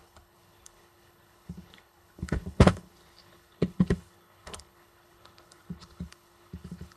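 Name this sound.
plastic handling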